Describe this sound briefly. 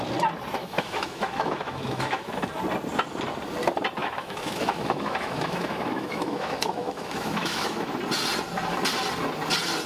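Steam locomotive setting off with hiss.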